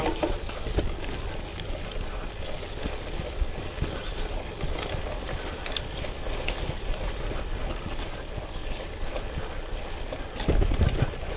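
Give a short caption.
Gravel bike tyres rolling over a dirt and gravel trail.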